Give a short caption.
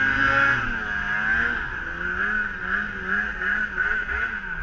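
Snowmobile engine running hard on a climb, its pitch rising and dipping with the throttle.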